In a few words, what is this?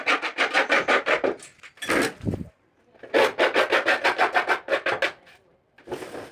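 hand file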